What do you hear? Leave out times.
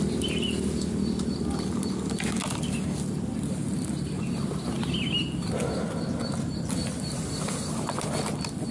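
Fishing tackle being handled.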